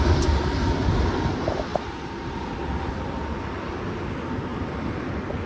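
Airbus A330 jet engines on final approach passing close, a low rumble that drops off about one and a half seconds in as the airliner moves away toward the runway.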